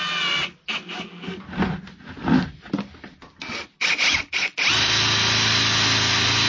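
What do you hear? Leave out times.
Ryobi cordless drill driving screws through a plastic toy wheel into the bottom of a plastic bucket.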